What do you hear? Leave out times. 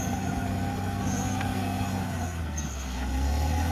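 Caterpillar D6R XL bulldozer's diesel engine running steadily.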